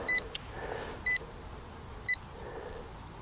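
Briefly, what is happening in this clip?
Handheld metal-detecting pinpointer beeping on a metal target in the dig hole.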